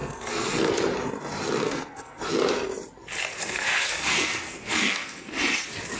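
Close-up crunching of spoonfuls of powdery ice being bitten and chewed. There are about four heavy crunches in the first half, then a quicker run of crisper crunches, roughly one and a half a second.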